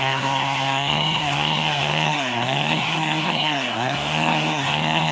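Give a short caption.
Stihl MS 382 two-stroke chainsaw at full throttle ripping a plank lengthwise along the grain.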